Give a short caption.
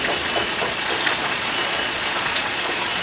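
Steady high-pitched hiss with a few faint clicks scattered through it.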